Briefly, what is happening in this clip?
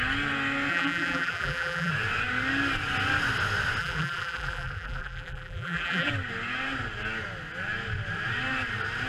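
Racing snowmobile engine running hard.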